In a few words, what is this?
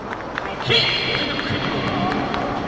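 shouting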